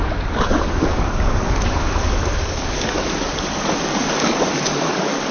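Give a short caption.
Small waves lapping against shore rocks.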